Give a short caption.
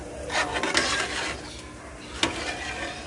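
Repeated rubbing and scraping in short spells.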